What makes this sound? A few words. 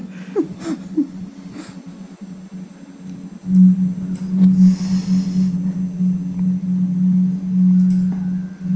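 hum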